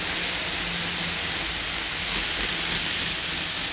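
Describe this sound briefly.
Model diesel locomotives, a Southern Pacific Dash 9-44CW and GATX leasing units, running along the track with a steady rushing of wheels and motors.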